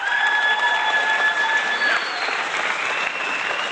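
Audience applauding in answer to a vote, with long steady whistles held over the clapping; one whistle rises slowly a little past the middle.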